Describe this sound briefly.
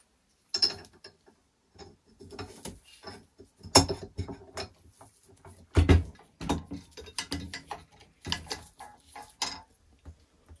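Hammer tapping a pin into a manual potato chipper's frame during reassembly.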